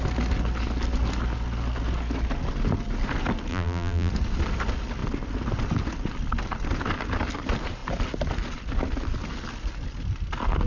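Mountain bike riding down a rough rocky dirt trail: tyres crunching over dirt and stones and the bike rattling over bumps, with wind rumbling on the handlebar camera's microphone, heaviest about ten seconds in.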